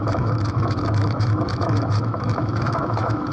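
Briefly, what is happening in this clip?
Steady rumble of road and wind noise on a bicycle-mounted camera, with a strong low drone.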